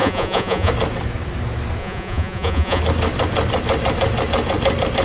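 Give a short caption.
Juki DU-1181N industrial walking-foot sewing machine running at a steady speed, its needle and feed clicking rapidly over a low motor hum as it top-stitches a side-panel seam on a tote bag. It stitches in three runs.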